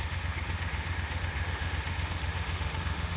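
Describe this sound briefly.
Triumph Thunderbird 1600's parallel-twin engine idling steadily through its exhaust.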